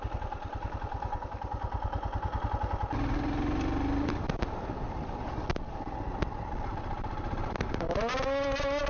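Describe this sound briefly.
Royal Enfield Himalayan's single-cylinder engine running steadily at low speed as the motorcycle rides over grass.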